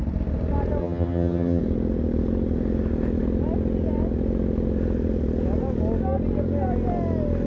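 Sport motorcycle engines idling and ticking over at walking pace: a steady low rumble with no revving.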